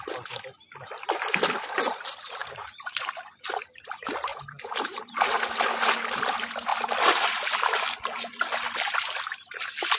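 Splashing in shallow water from a hooked striped snakehead (murrel) thrashing on a set hook line, in irregular bursts, heaviest about five and a half to seven and a half seconds in.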